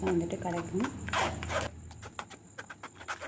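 A metal spoon scraping and pressing wet grated potato pulp through a steel tea strainer: a short scraping rush, then a run of light, irregular clicks of spoon on steel. A voice is heard briefly at the start.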